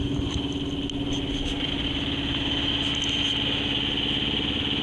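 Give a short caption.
A sailboat's engine running steadily as the boat motors out of harbour, an even, unchanging hum.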